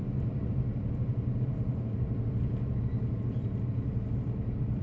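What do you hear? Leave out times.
Diesel regional train running, heard from inside the carriage: a steady engine drone under the rolling noise.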